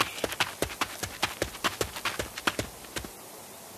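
Hurried footsteps of several people on a hard floor: a quick, uneven run of clicking steps that stops about three seconds in.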